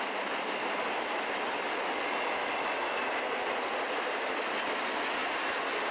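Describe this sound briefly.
Freight cars (covered hoppers and tank cars) of a Norfolk Southern freight train rolling past close by: the steady, loud noise of steel wheels running on the rails.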